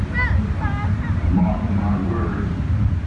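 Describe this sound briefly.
Log flume boat moving along its water channel, a steady rumble of water and wind on the microphone.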